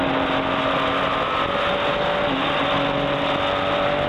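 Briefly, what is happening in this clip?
Race car's engine heard from inside the cabin.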